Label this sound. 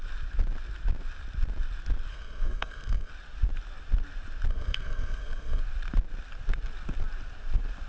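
wind noise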